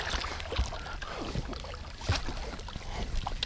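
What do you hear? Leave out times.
Hooked bass splashing and thrashing at the water's surface as it is reeled in to the boat.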